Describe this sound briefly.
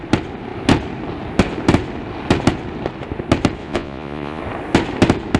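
Fireworks going off in a dense barrage.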